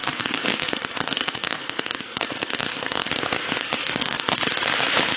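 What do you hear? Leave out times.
Pyro Planet 'Chemistry 101' 200-gram fountain firework spraying: a steady hiss packed with dense crackling.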